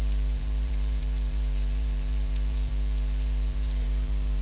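Steady low electrical mains hum with a stack of even overtones, the loudest sound throughout. Over it, faint light scratches of a stylus writing on a drawing tablet.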